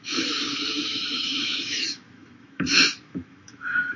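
A man snorting a line of powder up through a rolled-up banknote. One long sniffing inhale of about two seconds, then a short, sharp sniff about three seconds in.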